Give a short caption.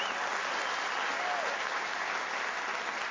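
Sustained audience applause, many hands clapping densely and evenly.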